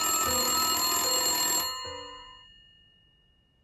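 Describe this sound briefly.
Soft keyboard notes.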